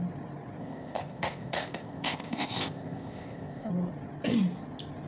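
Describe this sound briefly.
Eating at a table: a few light clicks of tableware and a short rubbing rustle as food is picked from the dishes.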